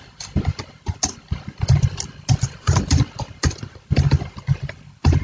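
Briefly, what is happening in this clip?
Typing on a computer keyboard: a string of irregular keystroke clicks.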